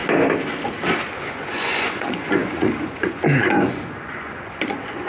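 Pliers wrenching at a link of the muck-covered roller chain on a Zago feeder: a few sharp metal clicks and clunks as the link is forced until it breaks.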